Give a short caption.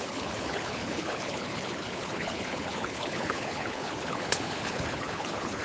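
Shallow, rocky river running steadily, a constant rush of flowing water.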